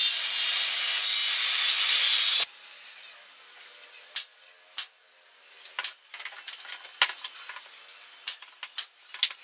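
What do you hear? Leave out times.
A small table saw runs and cuts through short lengths of round, bark-covered branch, giving a steady high sawing noise.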